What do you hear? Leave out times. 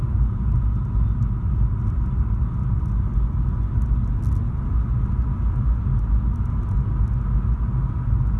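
Steady rumble of a Volkswagen Polo driving at road speed, heard inside the cabin: engine and tyre noise, with a faint steady high tone throughout.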